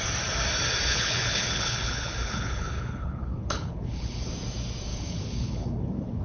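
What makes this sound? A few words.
breathing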